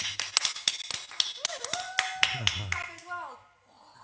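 Two people clapping fast and irregularly and cheering with rising and falling whoops, heard through a video call's compressed audio; the applause dies away shortly before the end.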